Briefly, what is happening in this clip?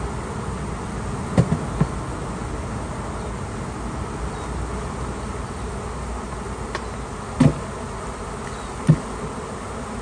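A honeybee swarm buzzing as a faint, steady hum.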